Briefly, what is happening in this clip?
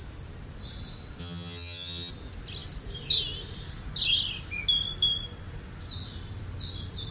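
Redwings calling.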